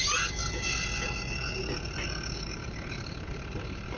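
Brushless motor of a Dekton M21-CN210Plus cordless miter saw spinning its steel-cutting blade up with a rising whine in the first half-second. It then runs free with a steady whine before the blade meets the steel.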